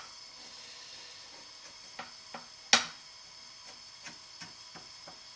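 Spatula tapping and scraping against the edge of a frying pan while loosening the edges of a cooking crêpe: scattered light ticks, with one sharper knock about three seconds in.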